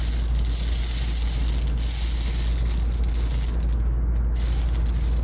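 Rice trickling from a measuring scoop into a cardboard paper towel tube lined with twisted aluminium foil, a steady soft hiss. A low hum runs underneath.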